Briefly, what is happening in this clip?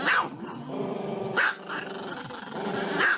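Small black-and-tan Chihuahua-type dog howling with its head raised.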